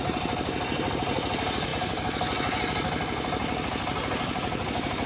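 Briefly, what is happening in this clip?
Homemade circular sawmill (serkel rakitan) running steadily, its blade ripping a log lengthwise into rafter timber: a constant motor drone under a dense grinding cut.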